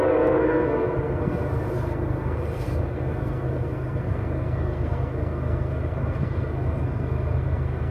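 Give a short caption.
Multi-chime air horn of an approaching CN freight train led by GE ES44AC diesel locomotives.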